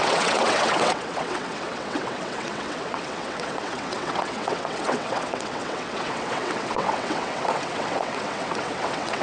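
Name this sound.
duck and stream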